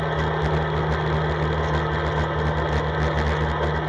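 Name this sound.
ATV engine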